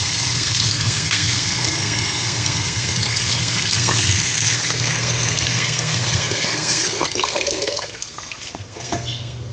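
Tap water running into a stainless steel sink while pork pieces are rinsed by hand in a metal colander, then splashing into a cooking pot. The flow stops about seven and a half seconds in, leaving a few light clicks of handling.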